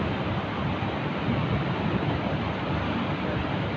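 Steady, even background hiss in a pause in the speech, with no distinct event.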